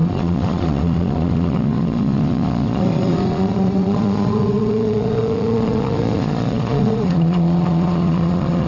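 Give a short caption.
Race car engine heard from inside the stripped cabin, running hard under load.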